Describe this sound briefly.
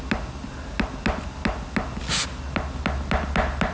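A stylus tapping on a tablet screen during handwriting.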